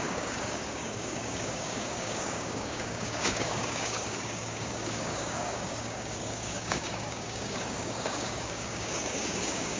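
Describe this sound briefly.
Small lake waves lapping and splashing on a rocky shoreline, a steady wash of water sound, with people's voices in the background and a few faint clicks.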